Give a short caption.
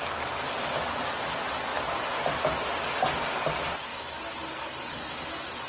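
Sliced bell peppers and onions sizzling in a frying pan. A wooden spoon knocks and scrapes against the pan now and then.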